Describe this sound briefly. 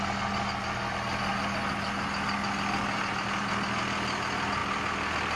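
Cummins 5.9-litre inline-six diesel engine of a 2001 Dodge Ram 2500 pickup, idling steadily.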